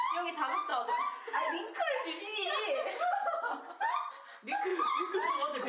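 People chatting back and forth with chuckling and laughter.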